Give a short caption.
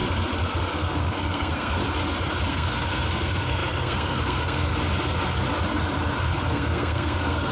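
Heavy diesel engine idling close by with a steady low throb. The engine noise grows slowly louder as a loaded logging truck approaches.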